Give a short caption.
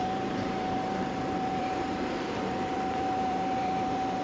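A steady mechanical hum: a constant high tone over an even whooshing hiss, unchanging throughout.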